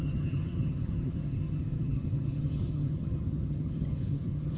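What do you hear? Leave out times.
Summer outdoor ambience: a steady high insect buzz over a low rumble.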